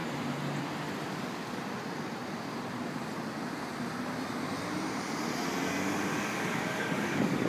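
Steady outdoor city traffic noise, a constant hum of vehicles with faint shifting engine tones, growing a little louder near the end.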